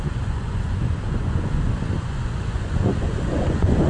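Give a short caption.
Wind buffeting the microphone of a camera carried on a moving Segway: a steady low rumble with no clear tone.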